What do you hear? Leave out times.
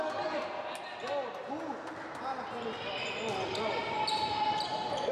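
A handball bouncing on a wooden sports-hall floor during play, with players shouting, all echoing in a large hall.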